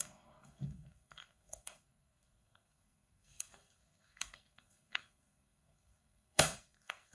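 Plastic clips of a Dell Latitude E7240 keyboard trim bezel clicking and snapping loose as it is pried off by hand: about a dozen scattered sharp clicks, the loudest two near the end.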